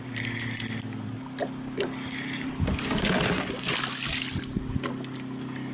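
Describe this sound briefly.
Choppy lake water sloshing and splashing against a plastic kayak hull.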